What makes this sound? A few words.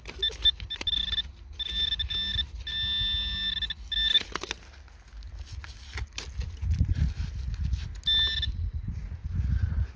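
metal detector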